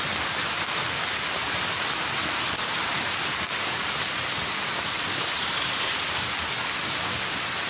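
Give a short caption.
Steady rain mixed with a wood fire in a fireplace.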